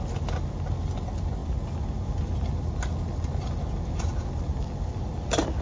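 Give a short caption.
A folding metal spatula scraping and tapping in a small camping frying pan of egg over a gas stove: scattered light clicks and scrapes.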